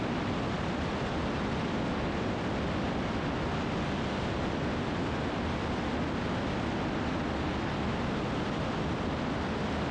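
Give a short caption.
Single-engine Cessna's piston engine and propeller running steadily in cruise, mixed with rushing wind on an outside-mounted camera.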